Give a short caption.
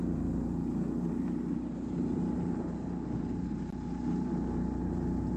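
Husky motorized snow tug's engine running steadily at a constant pitch while it tows a sled with a passenger over snow.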